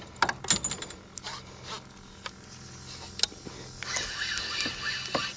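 Sounds on a small fishing boat while a fish is being fought: scattered sharp clicks and knocks over a steady low hum, with a rasping buzz for about a second and a half about three and a half seconds in.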